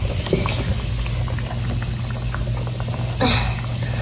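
Large bath bomb fizzing under water with many small pops, while hands squeeze it and slosh the water in the tray; a light knock at the start and a brief louder rush near the end.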